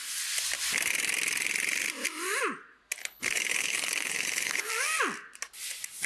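Impact wrench hammering on the cylinder head bolts of a Hyundai D4CB diesel engine. Each time, about a second of fast rattling hammering breaks the bolt loose, then the tool spins free with a short whine that rises and drops off. This happens twice, and a third starts near the end.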